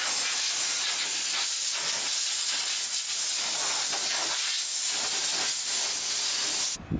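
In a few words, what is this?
air jet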